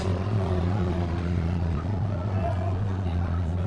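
Fiat Marea's engine idling steadily in a low, even hum, with people talking over it.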